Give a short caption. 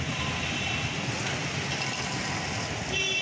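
Busy city street traffic: a steady low rumble of passing cars.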